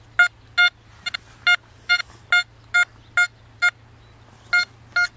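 XP Deus metal detector with the 22 HF coil giving short, identical, steady-pitched target beeps, about two a second with one brief pause, as the coil passes over a heavily mineralized, iron-rich stone. The clean, repeatable tone is the detector picking up the thin silver coin beneath the rock.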